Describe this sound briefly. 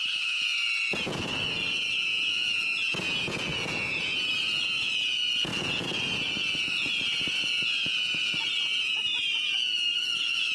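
Fireworks going off at close range: many overlapping high whistles, each sliding slightly down in pitch, over scattered bangs and crackle.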